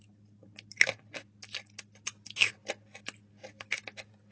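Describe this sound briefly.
Close-up mouth sounds of eating thick cream: scattered wet chewing clicks and lip smacks over a steady low hum.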